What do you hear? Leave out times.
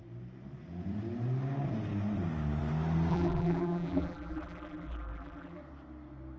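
Catless VW Polo GTI (AW) with its turbocharged 2.0 TSI four-cylinder accelerating up the street and passing close by.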